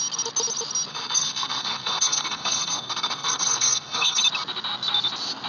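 Portable shortwave radio receiver tuned to 14028 kHz, in the Morse segment of the 20-metre amateur band, playing several overlapping Morse code (CW) signals. Steady tones at different pitches key on and off in quick irregular beeps over a constant hiss.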